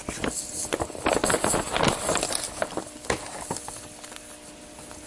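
Brown paper gift bag rustling and crinkling as hands rummage inside it, with scattered sharp crackles and taps; the two loudest come about two and three seconds in.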